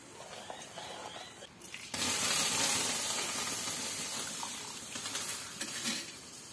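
Water pouring: a hissing rush starts suddenly about two seconds in and slowly fades.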